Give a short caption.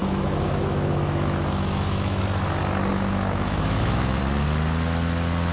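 Airboat's 30 hp Loncin engine driving its air propeller under way.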